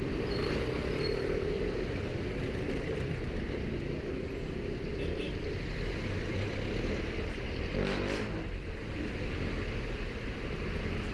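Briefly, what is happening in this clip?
City street traffic heard from a moving scooter: a steady low rumble of engines and road noise, with a few short vehicle horn toots.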